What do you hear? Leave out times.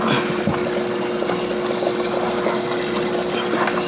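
Small submersible auto top-off pump humming steadily in its nearly empty reservoir bucket, with water running through it, and a few faint handling clicks.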